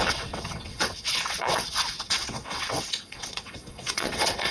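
Hands opening a thin paperback book and turning its pages: a series of faint, short paper rustles and soft taps, the loudest about one and a half seconds in and again near the end.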